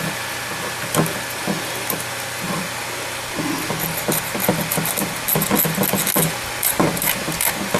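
Small hand file scraping back and forth on the end of enamelled 15-gauge copper magnet wire, filing off the enamel to bare a spot for a resistance (ohms) reading. Faint short scratchy strokes, sparse at first and coming quicker in the second half.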